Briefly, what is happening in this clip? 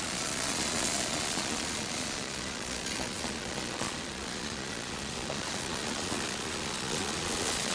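Freight cars of a manifest train rolling past, steel wheels running on the rails in a steady, loud noise.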